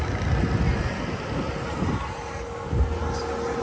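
Road traffic: a steady engine hum with a low rumble underneath, and a couple of soft thumps about three seconds in.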